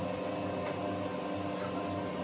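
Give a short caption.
Workshop machinery humming steadily with a held, even drone, and a few light knocks of wooden pieces being set down on the floor.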